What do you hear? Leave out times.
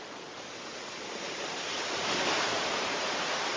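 Ocean surf: waves breaking and washing up the shore.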